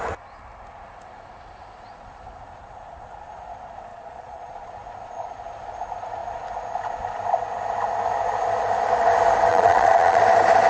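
Passing train noise that cuts off suddenly under half a second in, then a Class 142 Pacer diesel railbus approaching on the curve, its engine and wheels on the rails growing steadily louder as it draws close, with a single click about seven and a half seconds in.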